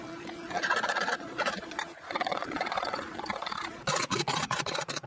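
Hand tool scraping and rasping on wood in repeated strokes, turning into a fast run of short strokes from about three and a half seconds in.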